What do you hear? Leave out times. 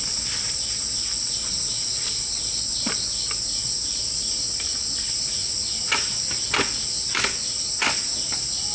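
Steady high-pitched chorus of insects droning without a break.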